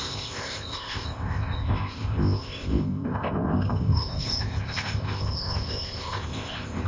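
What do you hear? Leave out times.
Volvo tracked excavator's diesel engine running steadily under load as it digs and loads dirt, with intermittent high-pitched squealing over the low drone.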